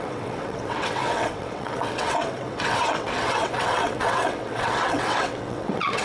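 Chinese cleaver slicing raw clam meat thin on a wooden cutting board: a run of rasping strokes of the blade through the flesh and against the board, about two a second, with a short squeak near the end.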